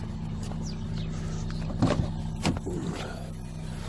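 Two sharp clicks of a hatchback's cargo-area fittings being handled, about two seconds in and again two-thirds of a second later, over a steady low hum.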